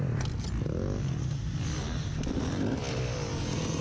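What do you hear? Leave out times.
KTM enduro motorcycle engine revving up and down again and again as the rider works the throttle over obstacles.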